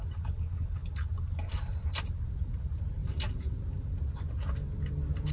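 Seafood boil being eaten by hand: scattered small clicks and wet squishing as the shellfish is handled and chewed, over a steady low hum.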